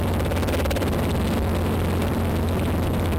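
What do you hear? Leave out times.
Small helicopter in steady cruise, heard from inside the cabin: a loud, unchanging low engine and rotor drone over constant wind rush.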